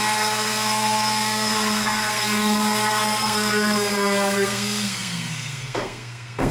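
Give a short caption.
Electric random-orbit sander running against a wooden frame with a steady whine.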